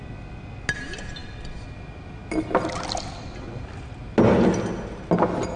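A glass bottle clinks against glassware, a drink is poured, and glass is set down on a table: a light clink about a second in, a short pour, then a sharp knock, the loudest sound, a little past four seconds, and a second knock about a second later.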